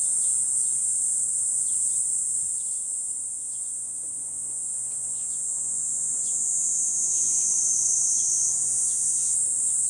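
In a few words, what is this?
cicada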